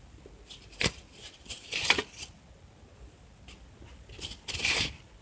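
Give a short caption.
Sheets of cut-out paper drawings rustling and crackling as they are handled and lifted from a pile, in a few short, faint bursts.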